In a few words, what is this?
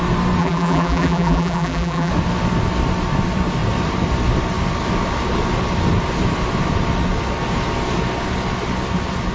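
motorboat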